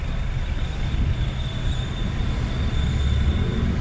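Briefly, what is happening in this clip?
Delivery van's engine and road noise heard from inside the cabin, a steady low rumble, with a few sharp knocks.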